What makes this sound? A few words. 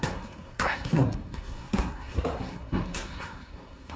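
metal roofing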